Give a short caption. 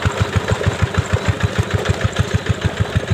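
A paddy-field tractor engine running steadily, with rapid, evenly spaced firing beats.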